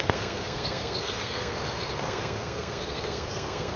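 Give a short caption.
Bees buzzing faintly, with a few short, high chirps now and then.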